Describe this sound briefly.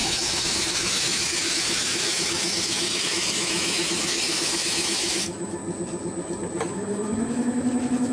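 Metal lathe running with a steady motor hum, under two long stretches of hissing as kerosene-wetted 1200-grit wet-or-dry paper is pressed against the spinning threads of a steel vise leadscrew to polish them.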